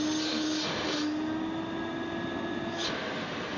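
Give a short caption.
Hoover Sensotronic System 10 (S3448) cylinder vacuum cleaner running: a steady motor hum over a rush of air, with a few brief swells in the airflow noise.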